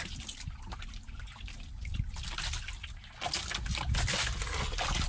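Spoons clinking and scraping on plastic plates and bowls as people eat, with water sloshing and trickling over a steady low rumble.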